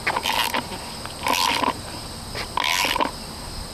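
Socket ratchet clicking in three short bursts as its handle swings back and forth, tightening the nut on an anchor bolt through a 6x6 sill plate.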